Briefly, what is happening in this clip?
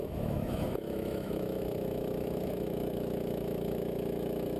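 Rental go-kart engine running under way, its pitch rising and falling gently as the kart speeds up and slows.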